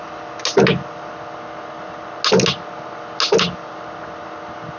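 Computer keyboard keys pressed three times, each a quick cluster of sharp clicks, stepping the CNC mill axis one increment at a time in Mach3. A faint steady hum runs underneath.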